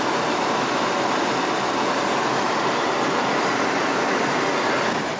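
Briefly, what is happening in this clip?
Steady wind and road noise inside the cabin of a moving classic car.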